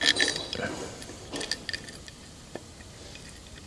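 Small metal clinks and taps, a cluster about half a second in and another about one and a half seconds in, as new bolts are handled and started by hand into the oil pump housing on a Ford CVH engine block.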